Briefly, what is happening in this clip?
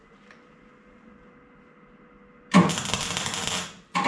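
Arc welding on sheet steel: after a faint steady hum.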